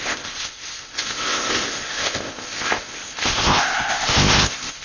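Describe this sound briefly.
Bubble wrap crinkling and rustling as it is handled and pulled off a coilover, with packing peanuts shifting in a cardboard box.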